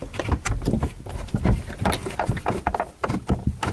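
A Torx screwdriver turning out the T5 Torx screws that hold a Volvo V50's sunroof glass: a run of small, irregular metal clicks and scrapes, several a second.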